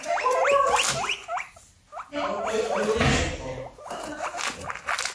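Guinea pig squeaking in quick runs of short rising squeaks, about five a second, near the start and again near the end. A louder, noisier stretch comes in the middle.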